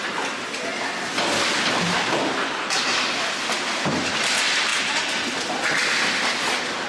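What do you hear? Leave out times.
Ice hockey game in play: a steady hiss of skates on the ice with dull thuds against the boards.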